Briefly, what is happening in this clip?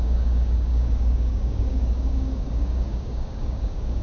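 Steady low rumble of a moving passenger train heard from inside the coach.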